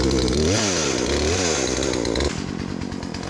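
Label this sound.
chainsaw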